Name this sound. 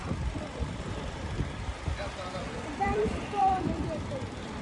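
wind noise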